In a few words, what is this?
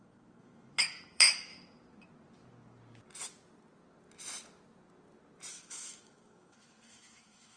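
oven control panel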